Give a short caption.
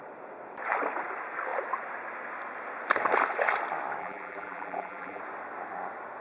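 Water splashing and sloshing as a Yorkshire terrier paddles through shallow water.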